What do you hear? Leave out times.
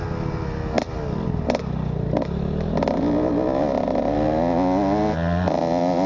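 Kawasaki KX125 two-stroke dirt bike engine ridden hard off-road, revving up and dropping back over and over as the throttle opens and closes, heard close from the rider's helmet.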